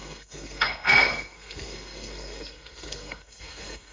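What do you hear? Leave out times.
Chopped onion, garlic and herb filling sizzling gently in a frying pan while a wooden spoon stirs it, with small scraping clicks.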